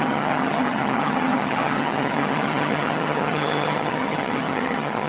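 WAP-7 electric locomotive passing close by, a steady hum over the rumble of its wheels on the rails, followed by passenger coaches rolling past.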